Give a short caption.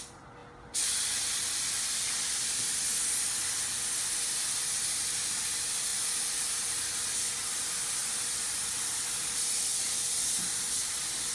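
Compressed-air paint spray gun hissing as it sprays metallic paint, bronzing powder mixed in clear coat, in long passes. The hiss stops briefly a few times where the trigger is released.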